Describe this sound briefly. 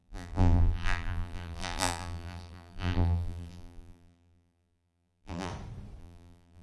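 Door and lock being worked.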